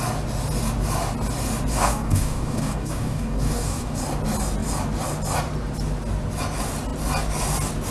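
Pencil sketching on paper: a series of short, quick strokes scratching across the sheet, about one to two a second, as straight construction lines are drawn.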